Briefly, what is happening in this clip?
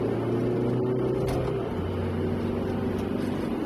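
Car driving along a busy road, its engine and tyre noise heard from inside the cabin as a steady low rumble.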